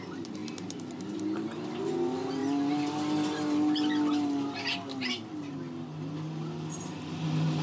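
A passing motor vehicle's engine, rising in pitch and loudness to a peak about halfway through, then falling away.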